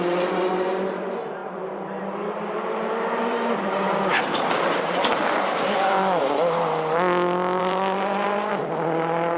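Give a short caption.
Ford Focus RS WRC rally car's turbocharged four-cylinder engine driven hard, its pitch climbing through the gears and dropping off again, several times over as the car passes. Sharp cracks come in places among the revs.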